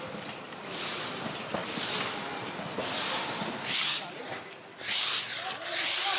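Stiff stick broom (a Filipino walis tingting of thin coconut-leaf ribs) sweeping grit on concrete pavement: a dry swish about once a second, some seven strokes.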